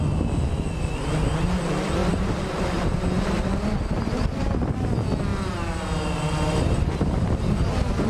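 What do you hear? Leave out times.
DJI Phantom quadcopter's four electric motors and propellers buzzing in flight, heard from the camera mounted on the drone. A steady low hum runs under a whine whose pitch rises and falls again and again as the motors speed up and slow down while the drone manoeuvres.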